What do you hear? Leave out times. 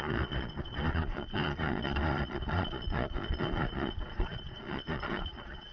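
Metal clips and fittings on a running dog's harness and tug line clinking and rattling with each stride, a quick, irregular series of clinks and knocks.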